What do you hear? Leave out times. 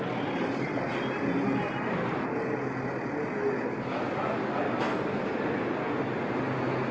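Coffee shop ambience: a steady din of indistinct voices and room noise.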